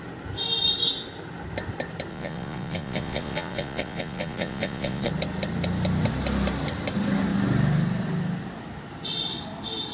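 Rapid, even tapping of a small hammer on a chasing tool against a brass idol, about four taps a second for some five seconds, as the craftsman works in fine detail. A low vehicle rumble swells and fades behind it, and brief high-pitched tones sound about half a second in and again near the end.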